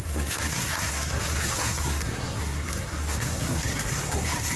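Hands sloshing wet sand-cement in a plastic tub of grey slurry water, the soaked slab giving small gritty crackles as it is handled and starts to crumble, over a steady low rumble.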